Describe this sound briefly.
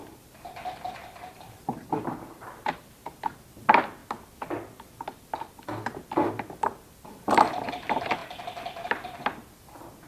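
Backgammon play: a string of sharp clicks and clatters of checkers and dice on the board.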